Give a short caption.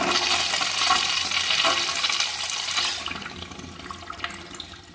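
Urinal flush valve (chrome flushometer) flushing.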